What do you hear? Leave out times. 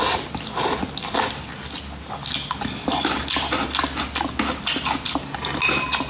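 A person chewing mouthfuls of rice and braised pork belly with preserved mustard greens close to the microphone, with irregular short clicks and smacks throughout.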